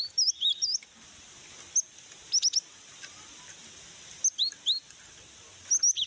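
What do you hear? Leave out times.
Cinereous tit (gelatik batu) calling.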